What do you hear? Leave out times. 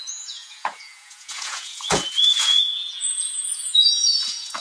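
Hand unboxing noises.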